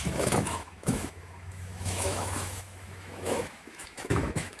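Footsteps crunching and scraping over debris on a littered floor, in irregular steps about a second apart.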